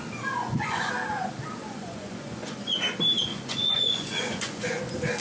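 Rottweiler whimpering and whining: a falling cry about half a second in, then several short high-pitched whines and a lower drawn-out whine near the end.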